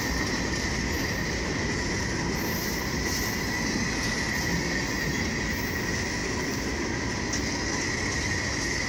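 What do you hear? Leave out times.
Freight cars rolling past close by: a steady, loud rumble of steel wheels on rail, with a thin continuous high-pitched squeal from the wheels running under it.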